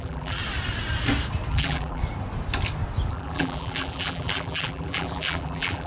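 Cordless drill driving a screw into a wooden birdhouse: a short run of the drill about half a second in, then a string of sharp clicks about four a second.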